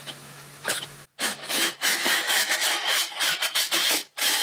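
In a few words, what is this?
handling noise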